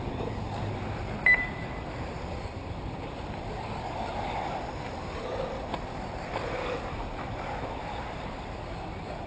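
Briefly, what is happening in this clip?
Steady outdoor noise of 1/8-scale electric off-road buggies running on a dirt track.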